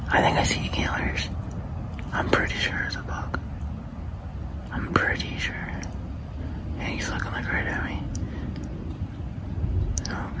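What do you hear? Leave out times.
A man whispering in short phrases, with pauses between them, over a steady low background rumble.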